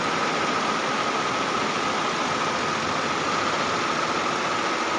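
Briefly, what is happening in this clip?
Multi-head computerized embroidery machine (TG Premium heads) running, its many needles stitching at high speed in a steady rapid clatter with a constant high whine over it.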